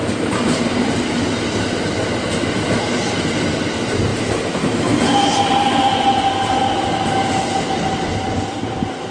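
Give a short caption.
Electric commuter train pulling out and accelerating past along the platform, its wheels rumbling and clattering over the rails.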